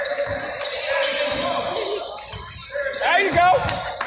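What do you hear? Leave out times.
Basketball bouncing on a hardwood gym floor during play, with voices from players and onlookers echoing in a large gym.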